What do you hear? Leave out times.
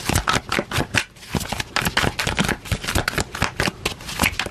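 A deck of oracle cards being shuffled by hand, overhand: a fast, uneven run of short card-on-card slaps and clicks.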